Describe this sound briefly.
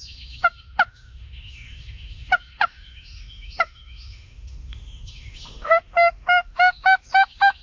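Turkey yelps and clucks: scattered sharp single clucks.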